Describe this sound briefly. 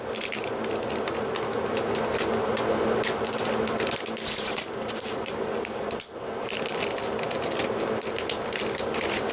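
Crackling and clicking of a foil sticker-pack wrapper being torn open and handled, and the stickers inside being shuffled. A steady low hum runs underneath.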